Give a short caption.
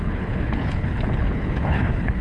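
Wind buffeting the microphone on a moving full-suspension 2016 Trek EX9 29 mountain bike, a steady rush of noise with scattered clicks and rattles from the bike over the trail.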